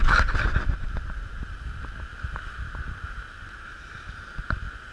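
Handling noise and wind buffeting on an action camera's microphone, loud for about the first second as the camera is moved. It then settles to a faint hiss with a few small clicks.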